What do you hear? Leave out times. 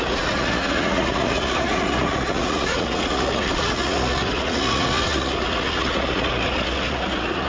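Steady wind rush and rumble over the microphone, with tyre and drivetrain noise, as a Talaria Sting electric dirt bike is ridden off-road.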